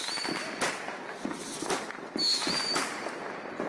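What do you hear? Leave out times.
Hooligan consumer firework firing shot after shot.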